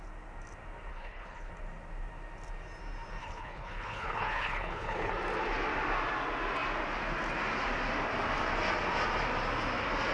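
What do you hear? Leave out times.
Boeing 787 Dreamliner's jet engines at takeoff thrust as it rolls, lifts off and climbs away.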